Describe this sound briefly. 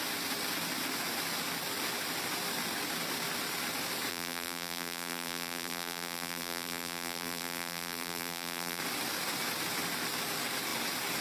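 Mung bean optical color sorter running: a steady machine noise with the hiss of beans streaming from its outlets into plastic bins, holding at an even level throughout.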